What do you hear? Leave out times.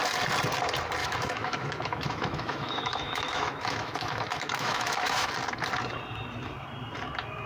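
Plastic courier mailer bag crinkling and rustling as it is pulled open by hand.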